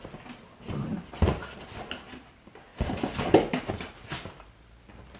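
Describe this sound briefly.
Two dogs play-fighting: short, irregular bursts of growling and snarling amid scuffling.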